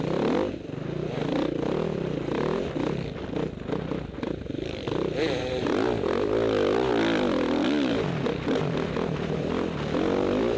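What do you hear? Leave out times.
Off-road motorcycle engine heard from on board, running hard with its pitch rising and falling over and over as the throttle is opened and closed along the sandy track.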